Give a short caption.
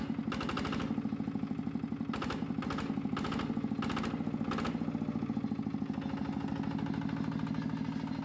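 Yanmar TF120 DI single-cylinder diesel engine of a walking tractor running steadily with a fast, even chugging pulse.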